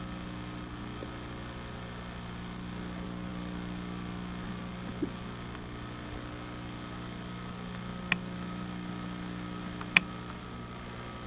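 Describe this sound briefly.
A steady low hum, with a handful of brief sharp clicks scattered through it.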